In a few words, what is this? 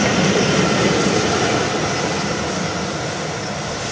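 steam locomotive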